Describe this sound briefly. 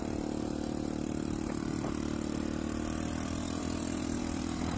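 Yamaha ATV (quad bike) engine running steadily as it pulls away and is ridden under throttle.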